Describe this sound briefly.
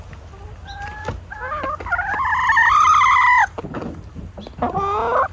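Chicken hens calling: two long, loud, drawn-out calls.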